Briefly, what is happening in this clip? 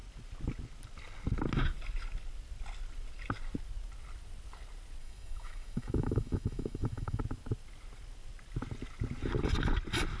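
Gusty wind buffeting the microphone with water lapping and sloshing against the hull of a flats skiff, in irregular low rumbling surges.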